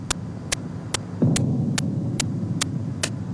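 Low hum and rumble from an old film or tape soundtrack, with a sharp click about two and a half times a second. The clicks are evenly spaced and keep going under the narration, so they are a fault in the transfer and not a sound of the scene. The rumble grows louder about a second in.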